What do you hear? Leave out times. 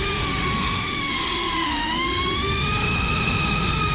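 FPV drone's motors and propellers whining, the pitch sliding up and down with the throttle.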